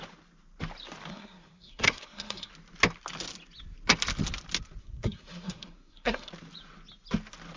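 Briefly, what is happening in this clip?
Hand tool striking hard, dry earth and stone over and over, digging out a cave wall.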